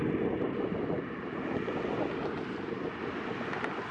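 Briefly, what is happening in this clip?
Jet engines of an Airbus airliner during its landing flare and touchdown: a steady rushing noise with wind buffeting the microphone.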